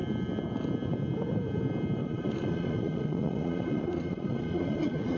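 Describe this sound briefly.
Aircraft turbine engine running.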